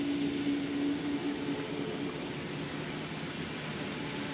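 Model trains running on a layout: a steady whirring hiss of wheels on the track and locomotive motors, with a low hum that fades out in the first couple of seconds.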